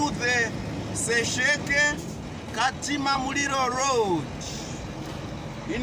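A man talking inside the cab of a moving heavy truck, over the steady drone of its engine and road noise.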